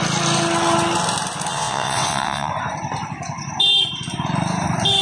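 Train horn sounding short blasts: one brief toot about four seconds in and another starting near the end, over a steady outdoor background hum.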